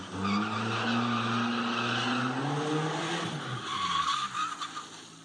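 Hyundai Genesis Coupe drifting: the engine revs up and down while the tyres squeal through the slide, and it all drops away near the end.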